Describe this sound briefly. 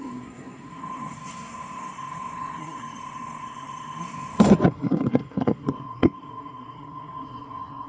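Automatic car wash tunnel machinery running behind glass, with a steady high-pitched squeal over a low rumble.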